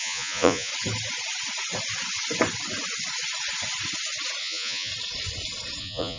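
Chicken pieces sizzling in hot oil in a frying pan, a steady hiss, with a few knocks and scrapes of a spatula as it stirs the pan.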